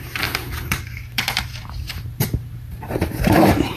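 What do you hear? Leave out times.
Plastic CD jewel cases being handled, with scattered light clicks and knocks as the cases are moved and set down.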